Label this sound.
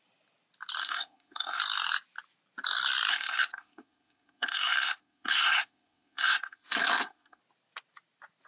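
tape runner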